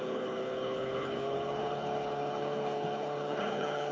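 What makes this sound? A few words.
motorcycle engine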